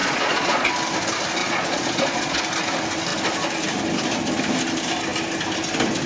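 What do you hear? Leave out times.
Heizohack HM 6-300 wood chipper running and chipping brush and branches fed by a crane grab: a loud, steady crackling and crunching of wood over a steady machine hum.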